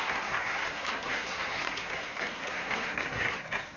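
Audience applauding in a large hall, a fairly faint, steady patter of many hands, with some crowd voices mixed in.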